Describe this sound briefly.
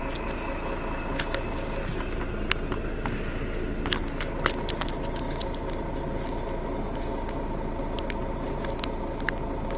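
Mercedes-Benz Citaro Facelift bus's straight-six diesel engine being started.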